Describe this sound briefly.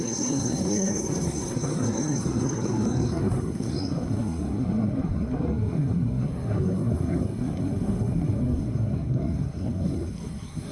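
Model airplane's motor and propeller whining high overhead, the pitch wavering up and down as it flies.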